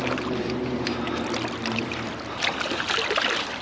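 Hooked striped bass splashing at the surface as it is reeled toward the bank, a few short splashes about three seconds in. A steady low hum runs under the first half and fades out about halfway.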